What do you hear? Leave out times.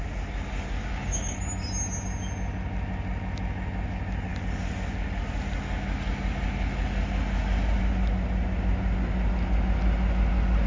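General Motors diesel engine of Irish Rail A-class locomotive A39R running steadily with a deep, even pulse, back in running order after three years out of service.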